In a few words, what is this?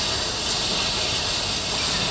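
fuse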